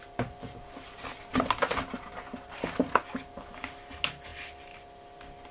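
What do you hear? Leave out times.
Handling noise: rustling and scattered knocks as a large green sheet is moved and pressed against a wooden bed frame.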